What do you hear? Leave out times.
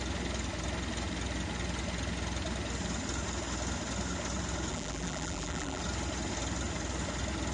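Tractor engine idling steadily close by.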